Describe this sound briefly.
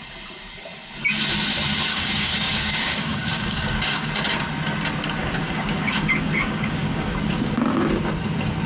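Freshly soldered copper water pipe being cooled and wiped with a wet rag.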